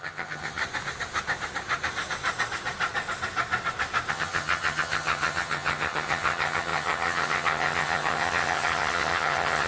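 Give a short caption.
Metre-gauge steam locomotive working a coal train.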